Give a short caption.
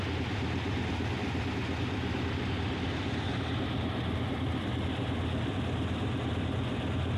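GE GEK-class diesel-electric locomotive No. 4037 idling, a steady, unchanging engine drone heard up close beside its engine-room grilles.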